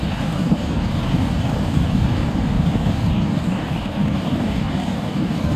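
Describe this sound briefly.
Fast-flowing stream water rushing steadily, with most of its sound in a heavy low rumble.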